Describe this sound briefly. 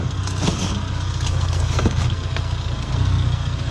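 Off-road Subaru's engine running at low revs as the car crawls over rocks, with scattered knocks and clunks along the way.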